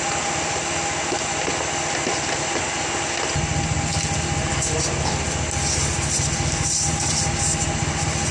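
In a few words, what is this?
machine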